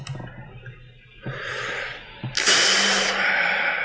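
A man breathing out hard close to the microphone: a shorter breath about one and a half seconds in, then a louder, longer hissing exhale that begins a little after the two-and-a-half-second mark.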